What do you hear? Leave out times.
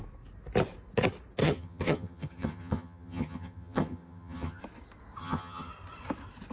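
Broad kitchen knife chopping bell peppers on a wooden cutting board.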